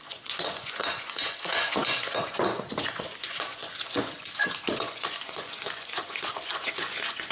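Metal fork briskly stirring a wet raw-fish and egg mixture in a glass bowl: rapid, irregular clicking and scraping of the fork against the glass, starting about half a second in.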